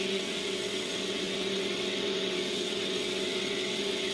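An 1800-watt electric pressure washer running steadily with an even hum, driving a foam cannon that hisses as it sprays thick snow foam.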